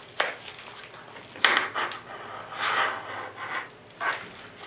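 Black nylon knife sheath being handled as its retaining strap is undone and a fixed-blade knife is drawn out: a run of short rustling and scraping noises, the sharpest and loudest about one and a half seconds in.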